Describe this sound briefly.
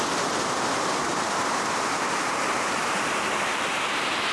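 Small waves breaking on a sandy beach.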